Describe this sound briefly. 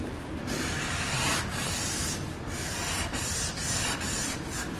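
Felt-tip marker scratching back and forth across paper in quick, irregular coloring strokes, with short pauses between bursts.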